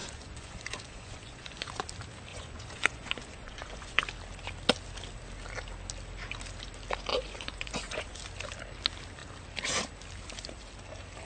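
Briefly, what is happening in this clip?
Hands digging and scraping in wet clay mud, giving irregular scrapes, squelches and clicks.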